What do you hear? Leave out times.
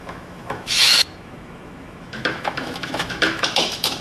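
Cordless drill run in two short bursts.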